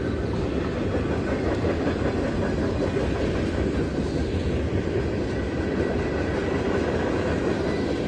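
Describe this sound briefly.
Freight cars of a Norfolk Southern train rolling steadily past through a road grade crossing, their wheels clacking over the rail joints, with a steady high tone sounding over the rumble.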